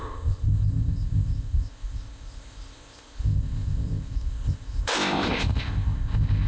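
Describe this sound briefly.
6.5 Creedmoor bolt-action hunting rifle firing.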